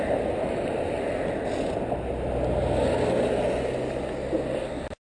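Wind and road noise on a bicycle-mounted camera's microphone while riding in traffic, with a car's engine running close alongside from about one and a half seconds in. The sound cuts off suddenly near the end.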